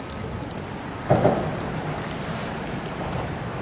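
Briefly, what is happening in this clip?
Steady rushing noise of wind and moving water.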